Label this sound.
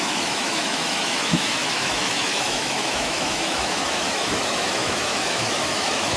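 waterfall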